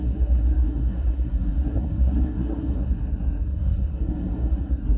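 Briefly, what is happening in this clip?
Off-road vehicle engine running with a steady low rumble.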